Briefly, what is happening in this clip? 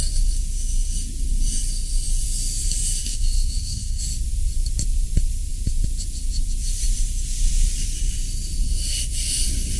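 Close-up scratching and rubbing on a wooden taiko drumstick (bachi) as it is handled and stroked, with a couple of soft knocks along the way.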